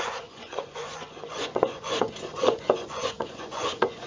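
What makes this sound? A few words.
hand plane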